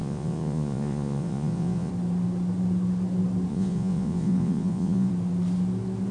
Poznan, Piatkowo district, ul. Mateckiege, hallway - air vent
recorded through an air vent. wailing wind, sparse sounds or the outside world. cracks come from expanding plastic bottles that were flattened a few minutes earlier.
6 September 2013, 12:02